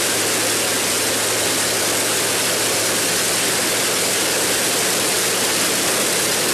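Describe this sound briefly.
Pratt & Whitney R-2800 eighteen-cylinder radial engine running on a test stand just after start-up, its propeller turning.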